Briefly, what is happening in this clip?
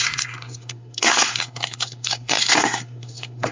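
Foil trading-card packs (Panini Contenders football) being torn open and crinkled by hand: a string of short, sharp rips and crackles at irregular intervals. A steady low hum runs underneath.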